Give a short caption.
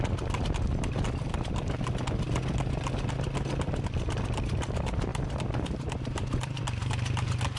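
Hooves of a harnessed cart horse clip-clopping on a paved road at a steady trot, over a steady low hum.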